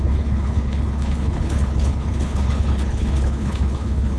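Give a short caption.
ADL Enviro 400 double-decker bus heard from inside while driving: its diesel engine runs at a steady high rev with a faint whine, the bus stuck in limp mode so it labours along slowly on good revs.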